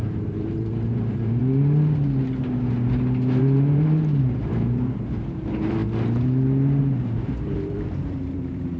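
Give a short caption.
BMW 318 engine heard from inside the cabin, revving up and falling back again and again as the throttle is applied and lifted.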